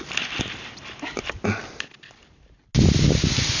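Light footsteps and rustling as a hiker runs along a dirt forest trail, with a few soft scuffs and clicks. The sound drops to silence about two seconds in, then a loud steady rushing noise cuts in suddenly near the end.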